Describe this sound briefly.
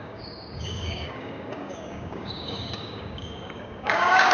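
Badminton singles rally on a wooden indoor court: shoe squeaks and footfalls, with sharp racket strikes on the shuttlecock, echoing in the hall.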